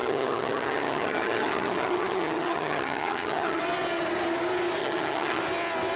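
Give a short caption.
Several midget-class open-wheel speedway race cars running at racing revs together, with a number of engine notes rising and falling at once.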